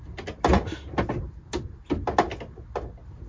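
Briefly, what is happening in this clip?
Irregular light clicks and knocks as a brass compression fitting and water supply hoses are handled and threaded together by hand.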